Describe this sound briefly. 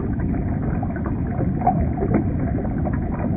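Steady low rush of river water around a hand holding a brown trout in the shallows, with a few short splashes or knocks here and there.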